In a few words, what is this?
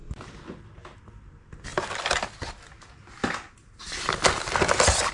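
plastic packaging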